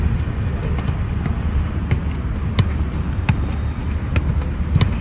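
A football being juggled with the feet: several sharp knocks of foot on ball, a little under a second apart, starting about two seconds in, over a steady low outdoor rumble.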